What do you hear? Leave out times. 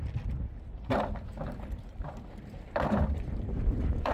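Firewood being chopped with an axe.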